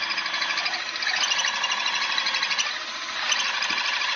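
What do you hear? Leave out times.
Warrior 18V cordless drill spinning a Craftsman 1-3/4 inch bimetal hole saw through a wooden board.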